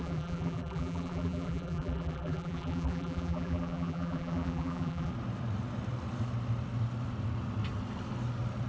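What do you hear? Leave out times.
Fishing boat's motor running steadily at trolling speed, a constant low hum.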